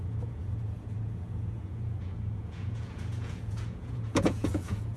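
A steady low rumbling hum with an even pulse, and a brief clatter of handling noise about four and a half seconds in.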